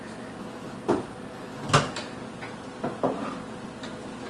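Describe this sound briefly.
Kitchen cupboard doors and items being handled while things are put away: a few separate knocks and clunks.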